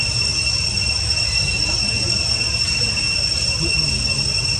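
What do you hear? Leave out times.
Steady high-pitched insect drone, held on an unbroken tone, over a continuous low rumble.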